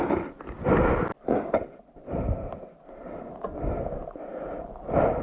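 Dirt bike engine revving in short, uneven bursts, with the loudest surges about half a second, a second and a half, and five seconds in.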